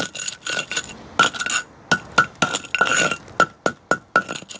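Brick hammer striking a concrete Allan Block wall cap to break out the saw-cut notch: a series of sharp, ringing metal-on-concrete taps. They come unevenly at first, then settle into a steady run of about four a second near the end.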